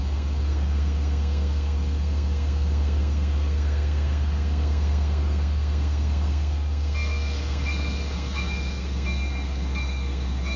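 Long Island Rail Road DE30AC diesel locomotive running as it approaches slowly, a steady low engine drone. From about seven seconds in, a bell rings in evenly spaced strokes, roughly three every two seconds.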